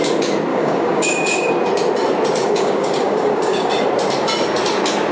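Lisbon Metro train running, heard from inside the carriage: a steady rumble with a rapid clatter of wheels over the rails, several clicks a second. A brief high tone sounds about one and a half seconds in.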